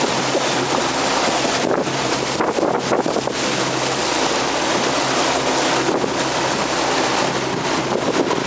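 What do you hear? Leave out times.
Small boat's outboard motor running steadily under way, with a low steady hum beneath heavy wind buffeting on the microphone and water rushing past the hull.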